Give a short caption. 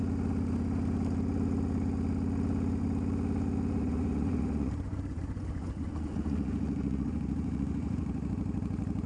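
A Yamaha cruiser's V-twin engine running as the motorcycle is ridden slowly, heard from the rider's seat.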